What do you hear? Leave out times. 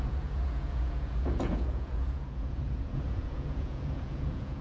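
Dutch barge's diesel engine running steadily at low revs.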